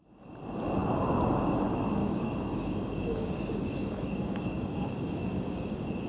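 Silence, then night-time outdoor ambience fades in: insects trilling steadily, high and constant, over a low background hiss.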